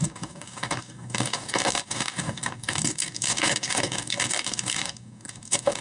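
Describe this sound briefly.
A shipping package being slit open with a box cutter, with the packaging tearing and crinkling in irregular bursts and short pauses between them.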